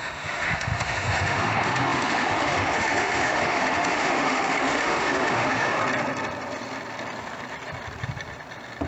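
A 16mm-scale garden railway model locomotive pulling tipper wagons over the track: its motor and gears running and its wheels rolling on the rails, growing louder as it passes close and fading away about six seconds in. A single knock near the end.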